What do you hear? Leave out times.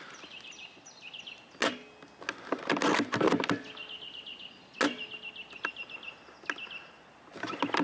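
Crunching and rustling of dry leaf litter and twigs in two bursts, with a few single sharp snaps. Between them, birds chirp in short high repeated notes.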